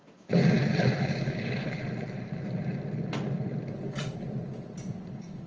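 A loud rumbling noise that starts suddenly about half a second in and slowly fades, with a few sharp knocks through it.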